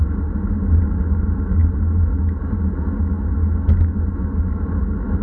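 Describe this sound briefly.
Strong wind buffeting the microphone of a bike-mounted action camera on a road bike at speed: a steady, loud low rumble over tyre and road noise.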